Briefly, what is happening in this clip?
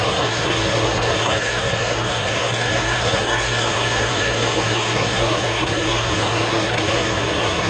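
New Holland TN70 tractor's diesel engine running steadily under load while its drum mower spins, cutting hay: a loud, even drone with several held tones.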